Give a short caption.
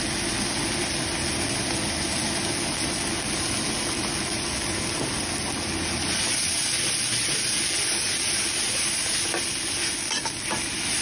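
Sauce simmering and sizzling in a wok.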